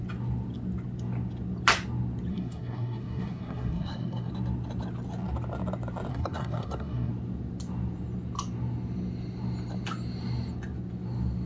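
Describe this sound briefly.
Small dog gnawing a rubber chew toy: irregular clicks and crunches of teeth working the rubber.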